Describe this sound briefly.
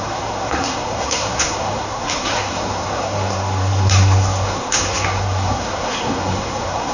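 Light, irregular clicks and taps of clear acrylic panels being handled and slotted into the LED Nixie clock kit's frame.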